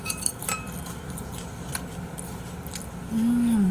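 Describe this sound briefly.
Scattered small clicks of eating utensils against dishes during a meal.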